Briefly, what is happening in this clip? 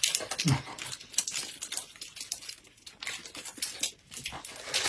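Plastic snack packets rustling and crackling as small wrapped eggs are torn open and peeled.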